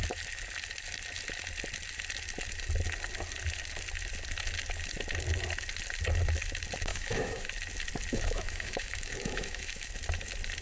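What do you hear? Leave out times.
Muffled underwater sound picked up by a camera in a waterproof housing during a reef dive.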